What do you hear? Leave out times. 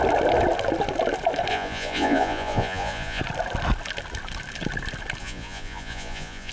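Water bubbling and gurgling heard underwater.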